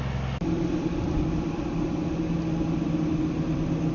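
A vehicle driving along a highway, heard from inside the cabin: a steady engine and road drone. A low engine hum from an approaching semi truck cuts off suddenly about half a second in.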